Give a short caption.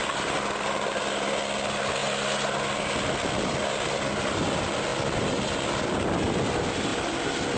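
Light single-engine helicopter of the AS350 Écureuil type running.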